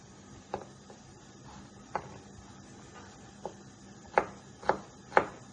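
Kitchen knife dicing zucchini on a plastic cutting board. A few scattered knocks come first, then steady chops at about two a second over the last two seconds.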